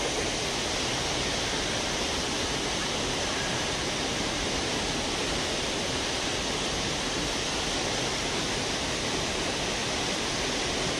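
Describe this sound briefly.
Steady rushing of Multnomah Falls' falling water.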